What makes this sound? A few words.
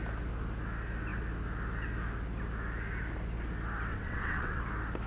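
crow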